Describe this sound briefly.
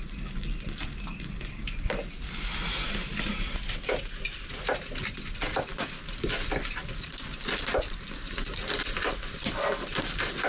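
Kitchen utensils knocking and clinking irregularly.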